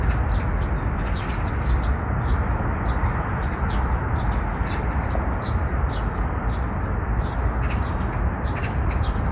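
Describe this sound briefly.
Small birds chirping in the trees.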